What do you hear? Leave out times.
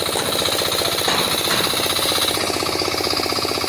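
Two-wheel hand tractor's engine running steadily under load as it pulls a harrow through a flooded rice paddy.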